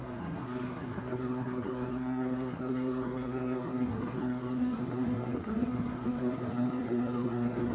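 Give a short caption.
A heavy vehicle's engine running steadily, heard from on board.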